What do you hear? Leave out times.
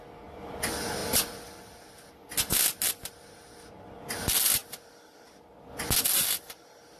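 MIG welder laying a row of spot welds on sheet metal.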